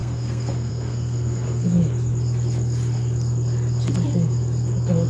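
Crickets chirping in a steady, pulsing high trill over a continuous low hum, with a few faint short squeaks.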